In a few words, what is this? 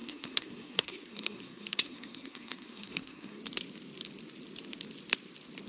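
paper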